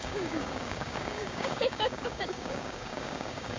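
Heavy rain falling steadily, pattering on the umbrella held overhead.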